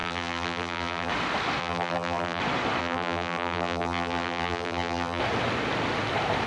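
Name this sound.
fountain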